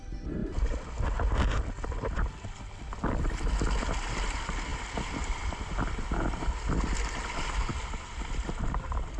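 Shallow seawater splashing and sloshing around a diver wading out over rocks, with wind buffeting the action camera's microphone in a low rumble. The muffled underwater sound gives way about half a second in as the camera breaks the surface.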